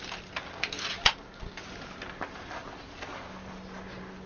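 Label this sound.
airsoft gun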